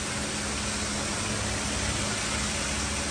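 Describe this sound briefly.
D&S IQ 2.0 touchless in-bay car wash running: high-pressure water spray drumming steadily on a car, over a steady low machine hum.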